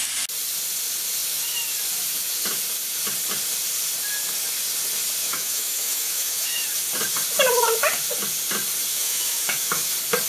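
Chicken pieces and onion sizzling in a frying pan, stirred with a wooden spoon that scrapes the pan now and then. A cat meows about seven and a half seconds in.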